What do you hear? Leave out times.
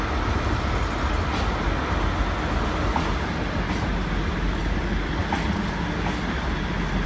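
Diesel trains running at the station: a steady low engine rumble with a constant hum, as a departing train draws away down the line.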